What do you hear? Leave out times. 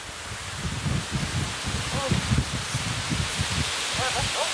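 Wind noise rumbling irregularly on a camcorder microphone, with rustling foliage and a steady hiss.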